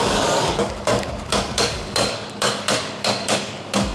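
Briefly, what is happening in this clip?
Hammer striking the underside of a Porsche 911's steel floor pan, working the repaired rip from beneath.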